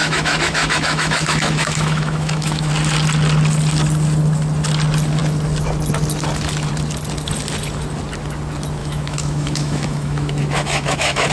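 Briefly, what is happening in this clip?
Hand saw rasping through a branch in two bouts of quick strokes.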